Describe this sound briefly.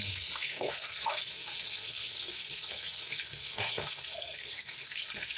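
Chicken deep-frying in hot cooking oil: a steady sizzle full of small crackles, with a few sharper pops of spattering oil.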